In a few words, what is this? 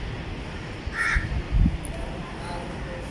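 crow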